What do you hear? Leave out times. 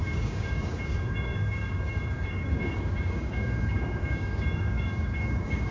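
Freight train rolling by without a break: a steady low rumble with a thin, steady whine over it.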